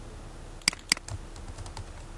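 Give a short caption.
Computer keyboard and mouse in use: a handful of sharp, separate clicks with fainter key taps between them as a password is entered.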